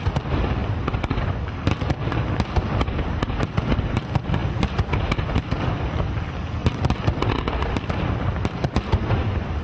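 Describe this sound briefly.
Aerial firework shells bursting in a rapid, continuous barrage, with many loud bangs overlapping one another without a break.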